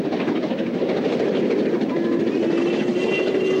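Steam-hauled passenger train running across a viaduct: a steady rumble of wheels and exhaust, with a steady tone joining about halfway through.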